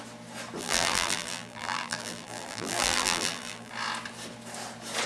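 A 750 Triumph parallel twin being turned over with its spark plug out and throttle open, in rough strokes about once a second, during a wet compression test. The reading climbs with oil in the cylinder, a sign that the piston rings are worn and not sealing to the cylinder wall.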